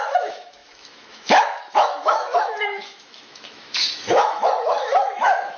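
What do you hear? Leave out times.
A dog yipping and barking in three short bursts.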